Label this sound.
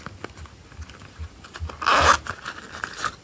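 zipper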